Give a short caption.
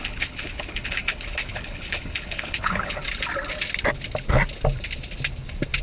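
Underwater sound picked up by a GoPro in its sealed housing: many scattered sharp clicks and knocks over a faint water hiss.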